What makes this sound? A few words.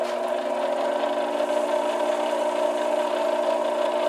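metal lathe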